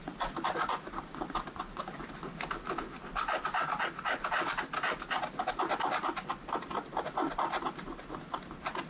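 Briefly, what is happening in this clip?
Wooden stick scratching the black coating off scratch-art paper in several runs of quick, short strokes with brief pauses between them.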